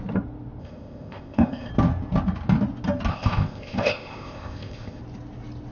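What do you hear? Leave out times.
Kitchen clatter of utensils and cookware.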